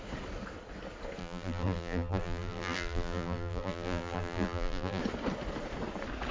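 Mountain bike riding down a steep, loose dirt line: tyres rolling and sliding over dirt and rocks and the bike rattling, with many irregular knocks. A low rumble grows louder about a second in.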